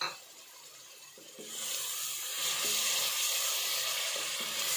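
A short knock near the start, then about one and a half seconds in, a little water poured into a pot of spiced masala frying in ghee hits the hot fat and sets up a loud, steady sizzle.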